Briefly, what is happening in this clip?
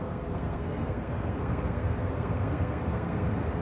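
Heavy trucks driving over sandy desert ground.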